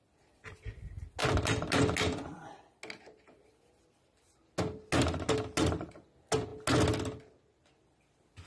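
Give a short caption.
Metal tool tapping and knocking on the drive end of a Paris-Rhône starter motor, in four bursts of quick strikes with a ringing metallic note.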